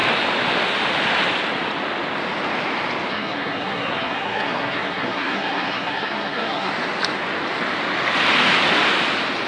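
Surf washing up the beach at the shoreline: a steady hiss of breaking water that swells twice, most loudly near the end.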